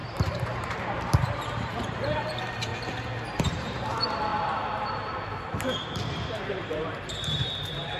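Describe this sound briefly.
Indoor volleyball play: many sharp smacks of volleyballs being hit and bouncing on the court, mixed with players' voices calling out, over a steady low hum in a large hall.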